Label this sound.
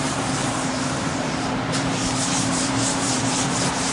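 blackboard eraser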